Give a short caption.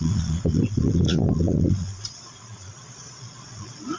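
Metal spoon stirring and tossing wet raw fish and vinegar in a ceramic bowl.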